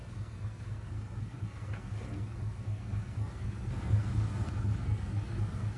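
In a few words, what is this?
diesel engine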